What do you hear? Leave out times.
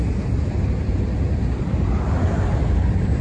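Freight train cars, mostly covered hoppers, rolling past with a steady rumble of steel wheels on the rails.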